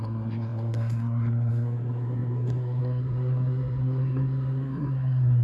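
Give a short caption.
Engine and road noise inside a Toyota car's cabin at highway speed: a steady low rumble with a faint whine that rises slowly in pitch.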